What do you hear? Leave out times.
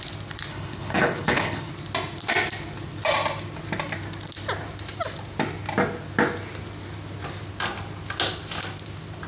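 Rose-ringed parakeet cracking and crunching a peanut in its beak.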